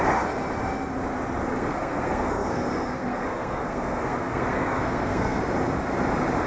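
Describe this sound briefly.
Steady wind and tyre noise from riding an electric motorcycle at an even cruising speed, with a faint steady hum underneath and no engine sound.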